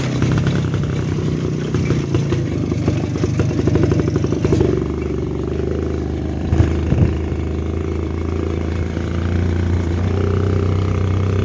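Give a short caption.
WSK two-stroke single-cylinder motorcycle engine running while riding, its note rising and falling with the throttle.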